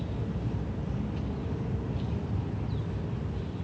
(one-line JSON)
{"title": "Fordoner Straße, Berlin, Deutschland - Fordoner Straße, Berlin - small square, passers-by, airplanes", "date": "2012-10-12 13:30:00", "description": "Fordoner Straße, Berlin - small square, passers-by, airplanes. Residing next to an allotment site and next to the green belt which girds the small stream Panke, this place lies in a forgotten corner of Soldiner Kiez. If there weren't airplanes overflying every three minutes and if it were not so strewn with litter, it could even be called peaceful.\n[I used the Hi-MD-recorder Sony MZ-NH900 with external microphone Beyerdynamic MCE 82]\nFordoner Straße, Berlin - kleiner Platz, Passanten, Flugzeuge. Zwischen einer Kleingartenanlage und dem Grüngürtel entlang der Panke gelegen bildet dieser Platz einen vergessenen Winkel im Soldiner Kiez. Wären da nicht die Flugzeuge, die alle drei Minuten darüber hinwegziehen, und wäre der Platz nicht ganz so vermüllt, könnte man die Atmosphäre fast als friedlich beschreiben.\n[Aufgenommen mit Hi-MD-recorder Sony MZ-NH900 und externem Mikrophon Beyerdynamic MCE 82]", "latitude": "52.56", "longitude": "13.38", "altitude": "47", "timezone": "Europe/Berlin"}